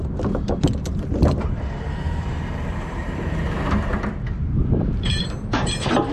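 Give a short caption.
Steel tie-down chain and J-hook clinking and rattling against the steel trailer frame: a run of irregular sharp metallic clanks with a ringing edge, over a steady low rumble.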